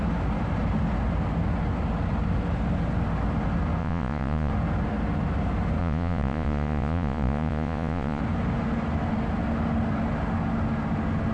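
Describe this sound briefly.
Scania K270UB bus heard from inside the cabin while under way: the rear-mounted five-cylinder diesel runs steadily under road and tyre rumble, with a faint whine that drifts slowly in pitch.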